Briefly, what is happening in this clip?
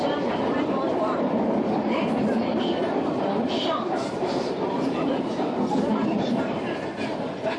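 Running noise heard inside a moving Shenzhen Metro Line 4 carriage of CSR Nanjing Puzhen stock: wheels on rail with scattered clicks over a steady hum.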